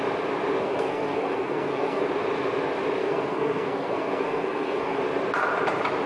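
Wall-mounted hair dryer running steadily with an even blowing hum, with a sharp click near the end.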